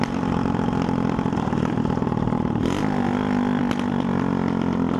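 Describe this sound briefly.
Small motorcycle engine running loud as it is ridden, its pitch rising and falling again and again as the rider opens and closes the throttle and shifts through the gears.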